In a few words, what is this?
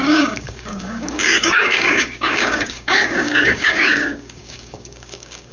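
puppy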